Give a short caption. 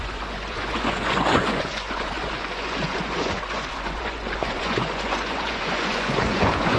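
Sea waves washing against the shore: a steady rushing of water that swells now and then.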